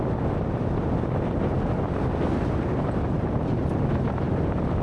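Loud, steady wind rushing over the microphone together with the rumble of an off-road 4x4 driving.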